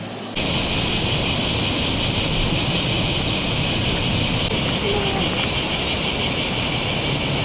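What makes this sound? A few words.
insects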